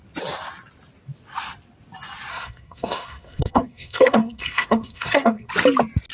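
Water splashing and dripping in irregular bursts, growing busier and sharper from about three and a half seconds in.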